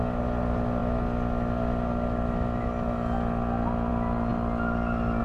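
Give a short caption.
Yamaha YZF-R125's 125 cc single-cylinder four-stroke engine running at steady cruising revs under way, its note unchanging, with wind rush underneath.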